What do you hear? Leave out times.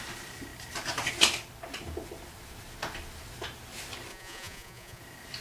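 Soft scratchy rustles and light clicks of makeup being handled and brushed on.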